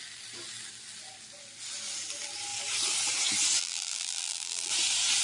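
Chopped tomatoes sizzling in hot oil with onions and spices in a kadai, stirred with a steel spatula. The sizzle is moderate at first, then turns into a much louder, steady hiss about one and a half seconds in as the tomatoes are worked into the hot pan.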